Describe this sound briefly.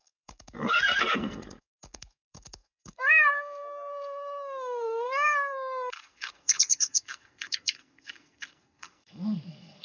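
A string of different animal calls one after another with short gaps, typical of an animal-sound compilation.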